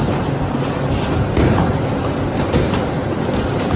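Boxing gloves landing punches in sparring: a few sudden hits, the loudest about one and a half seconds in, over a steady background rumble.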